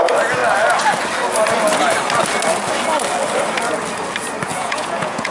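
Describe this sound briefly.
A dog barking.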